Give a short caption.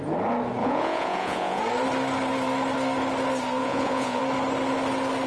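Ford Shelby GT350's twin-turbocharged 5.2-litre Voodoo V8 doing a burnout.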